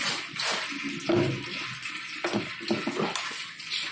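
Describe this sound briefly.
Old engine oil trickling from the opened clutch side of a Royal Enfield Bullet engine into a steel bowl, with metallic clinks and a few sharper knocks from the cover and tools.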